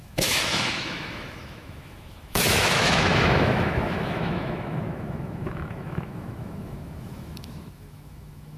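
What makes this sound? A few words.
firework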